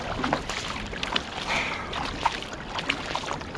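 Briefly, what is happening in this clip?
Surfski paddle strokes: the blades dip and splash in the sea again and again, over the rush of water along the hull and some wind on the microphone.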